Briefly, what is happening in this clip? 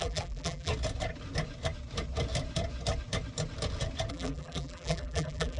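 Motor-driven drain-cleaning machine running, its spinning cable rattling and clicking in the kitchen sink drain line.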